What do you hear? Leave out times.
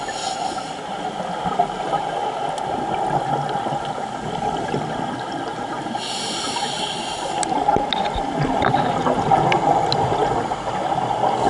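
Muffled underwater sound of scuba divers' regulators.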